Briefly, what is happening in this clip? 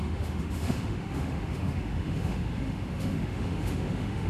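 DB Cargo MZ-class diesel locomotive passing with a deep engine drone.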